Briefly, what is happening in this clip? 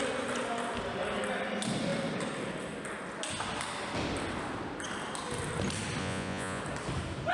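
Table tennis ball clicking back and forth off the paddles and the table in quick rallies, with people talking in the background.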